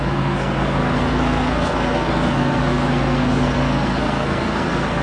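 A vehicle engine running steadily, with a low hum over a broad steady noise.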